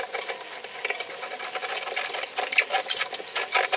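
Metal bathtub spout being twisted by hand onto its pipe: rapid, irregular small clicks and scraping, with a couple of short squeaks about three seconds in.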